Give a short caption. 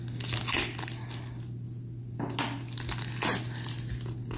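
Packaging crinkling and rustling as a boxed tarot deck is unwrapped by hand.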